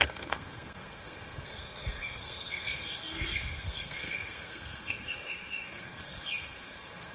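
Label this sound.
sticks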